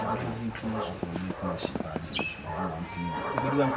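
Male voices talking, with no clear sound besides the speech.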